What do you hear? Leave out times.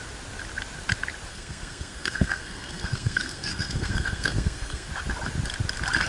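Water lapping against a small boat's hull, with scattered light clicks and rustles from fishing net being handled and cut off a sea turtle with a knife. A faint steady high tone runs underneath.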